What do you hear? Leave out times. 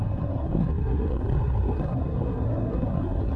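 TVS Apache RTR 160 single-cylinder motorcycle running while being ridden, its exhaust loud and low with a choppy rumble. Wind buffets the microphone.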